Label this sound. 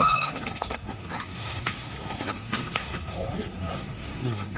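monkey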